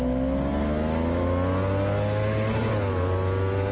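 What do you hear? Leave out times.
Kawasaki Ninja 250's parallel-twin engine at racing revs, rising and falling continuously.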